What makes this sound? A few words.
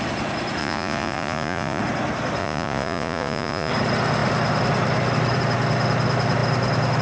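truck engine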